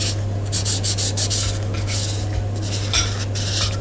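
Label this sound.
marker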